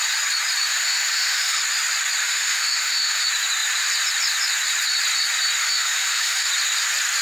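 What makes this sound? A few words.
insects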